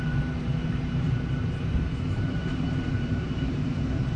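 Boeing 737-800's CFM56-7B jet engines running steadily: a low rumble with a thin, steady whine on top.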